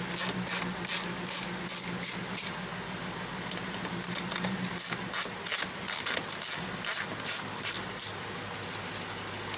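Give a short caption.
Ratcheting screwdriver clicking as it backs out the screws holding a car door speaker, in three runs of quick, evenly spaced clicks, over a low steady hum.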